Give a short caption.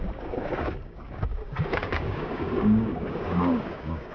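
Seawater splashing and sloshing against the boat's hull as a sand tiger shark thrashes at the surface and swims free after the line breaks.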